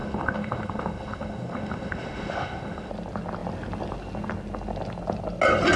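Sweet corn soup bubbling on the boil in a stainless steel pan, many small irregular pops, while a spatula stirs it. Near the end a stainless steel lid is set onto the pan with a brief, loud metallic clatter.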